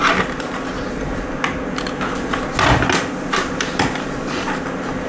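Irregular plastic clicks and knocks from a toy remote-control car and its pistol-grip transmitter being handled, the loudest knock about three seconds in.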